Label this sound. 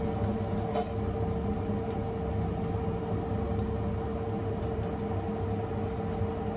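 dishes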